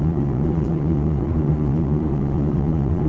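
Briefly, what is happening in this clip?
Steady cabin noise of an airliner in flight, heard from inside the cabin: engine and airflow noise with a constant low hum, unchanging throughout.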